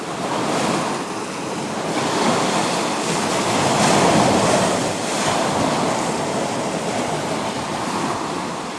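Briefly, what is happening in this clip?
Small sea waves breaking and washing against rocks and a shingle shore.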